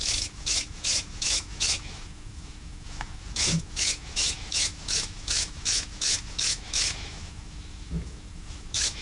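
Steel wire brush scrubbing a small brass hose fitting in quick back-and-forth scratching strokes: about five strokes, a pause, then a run of about ten at nearly three a second, and two more near the end.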